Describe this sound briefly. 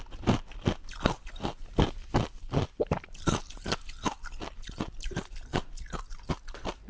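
Close-miked crunching and chewing of ice packed with frozen pomegranate seeds, a dense run of sharp crunches as chunks are bitten off and chewed.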